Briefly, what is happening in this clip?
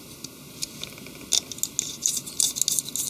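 Small Phillips screwdriver clicking, tapping and scraping on tiny screws as they are picked up and driven into a tablet's mainboard and metal frame. The sound is light, scattered ticks that come in short clusters.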